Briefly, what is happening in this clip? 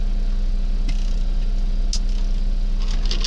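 A steady low electrical hum.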